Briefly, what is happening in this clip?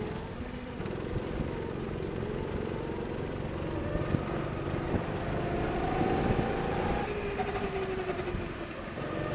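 Go-kart engine heard from on board, its pitch rising and falling again and again as the kart accelerates and lifts off through the corners.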